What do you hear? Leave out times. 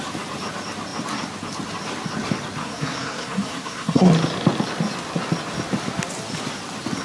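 Appaloosa mare cantering under a rider on sandy ground.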